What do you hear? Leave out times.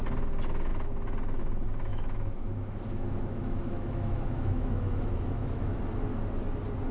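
A vehicle under way: a steady low engine drone with road noise, no pauses or sudden events.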